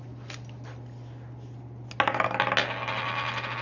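Small plastic toy tire rolling on a hard tabletop, then rattling and wobbling down flat like a spun coin, starting about two seconds in, with a faint click before it.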